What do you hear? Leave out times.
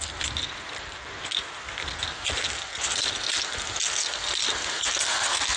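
Two vehicles passing on a rain-wet road, their tyres hissing through the water.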